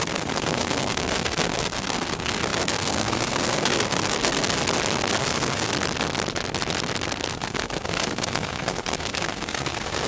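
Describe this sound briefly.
Steady rush of wind over a motorcycle-mounted microphone.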